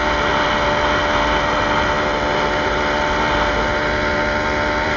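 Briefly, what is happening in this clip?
Jawa 20 Pionýr moped's 50 cc two-stroke single-cylinder engine running at a steady speed while riding along.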